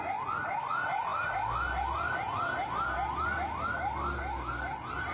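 Emergency-vehicle siren in a fast yelp, its pitch sweeping up and back down about two and a half times a second, with a low rumble underneath from about one and a half seconds in.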